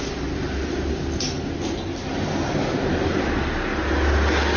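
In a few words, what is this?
vehicle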